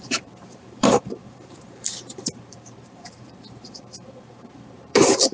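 Trading cards and a folding card display being handled on a desk: a few sharp clicks, one about half a second in, faint ticks, then a short run of scraping and rustling near the end.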